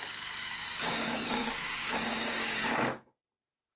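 Ryobi cordless impact driver driving a galvanized self-tapping screw through a PVC tee fitting into PEX pipe. Its whine drops in pitch about a second in as the screw threads grab and bite. It cuts off suddenly about three seconds in once the screw is seated.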